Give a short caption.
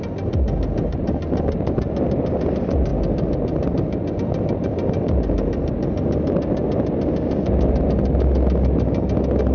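Yamaha FZS V3 motorcycle's 149 cc single-cylinder engine running at a steady highway cruise, mixed with a loud, steady rush of wind on the microphone and irregular low wind buffeting.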